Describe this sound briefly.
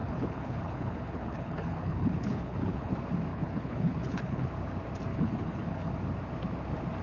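Wind buffeting the microphone and water rushing along the hull of an E scow sailing under way.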